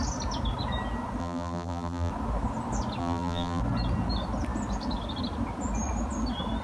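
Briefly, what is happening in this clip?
Small birds chirping and trilling in short, scattered high-pitched calls, over a faint steady background noise.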